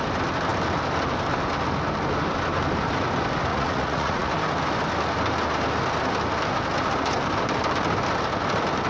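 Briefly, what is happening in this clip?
Heavy rain hitting a car's windshield and roof, heard from inside the car as a steady, dense hiss.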